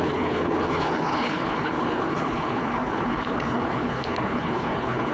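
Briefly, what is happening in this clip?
Steady road noise heard from inside a moving car's cabin: a continuous engine drone with tyre rumble on asphalt, unchanging throughout.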